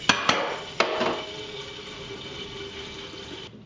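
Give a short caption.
Clatter of household metalware.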